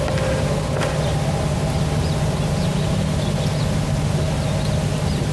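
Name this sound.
ambience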